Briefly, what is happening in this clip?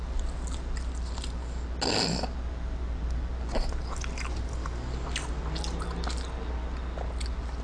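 Close-miked chewing and mouth sounds of a person eating McDonald's French fries: small scattered clicks over a steady low hum.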